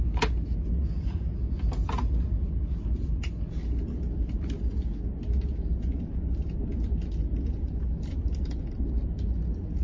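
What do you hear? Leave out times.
Steady low rumble of a moving passenger train heard from inside the carriage, with a few sharp clicks.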